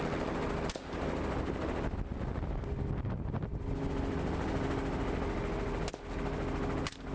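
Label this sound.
rifle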